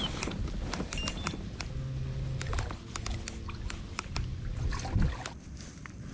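Sounds aboard a fishing kayak on the water: scattered sharp clicks and light knocks, with a heavier thump about five seconds in.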